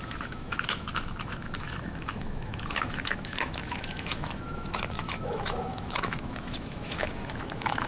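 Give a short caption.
A Doberman chewing raw food, with irregular crunching bites all the way through.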